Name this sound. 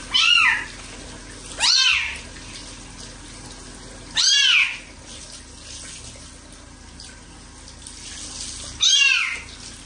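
kitten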